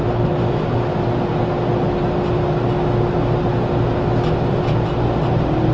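413 series electric multiple unit heard from inside its motor car, running steadily along the track: a low rumble under a constant hum, with a couple of faint rail-joint clicks about four and a half seconds in.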